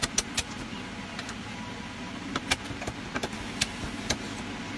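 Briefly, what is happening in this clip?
Chinese cleaver chopping roast duck on a thick wooden chopping block: sharp, irregular knocks in two runs with a pause in between, over a steady low hum.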